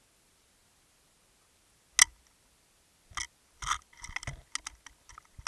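Sharp clicks and knocks picked up underwater by the camera: one loud click about two seconds in, then an irregular flurry of smaller clicks and knocks.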